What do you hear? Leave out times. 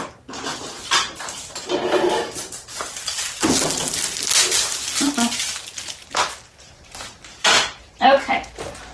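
Rummaging through supplies for a chip brush: scattered knocks, rustles and light clatter of things being moved and handled.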